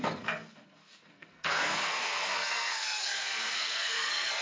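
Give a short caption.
Handheld electric saw cutting through a wooden beam.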